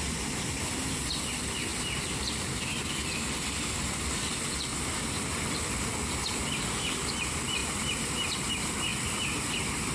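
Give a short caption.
Birds chirping and calling in short, scattered notes over a steady low rumble of outdoor background noise.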